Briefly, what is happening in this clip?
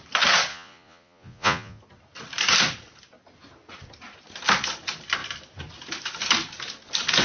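A wooden cover batten being pried off the seams of a log wall with a crowbar: repeated creaks and cracks as the wood splits and tears away from the logs.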